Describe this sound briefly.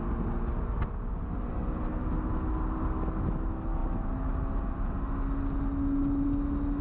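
Honda S2000's high-revving four-cylinder engine heard from inside the open cabin, pulling in one gear through a long corner with wind rush.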